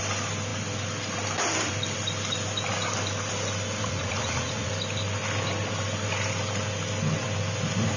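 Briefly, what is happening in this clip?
Peanut skin-peeling machine running with a steady motor hum while peeled peanuts spatter from its chute into a basin of water.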